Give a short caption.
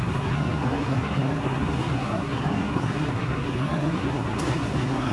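Steady low rumbling background noise, even throughout with no breaks.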